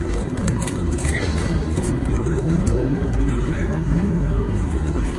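Steady low hum and rumble, with a few faint soft clicks and a brief faint high peep about a second in.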